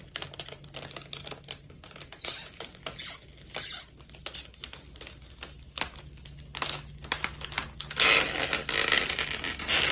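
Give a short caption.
Clear protective plastic film being peeled off a vanity mirror's glass by hand, crinkling and rustling in irregular bursts.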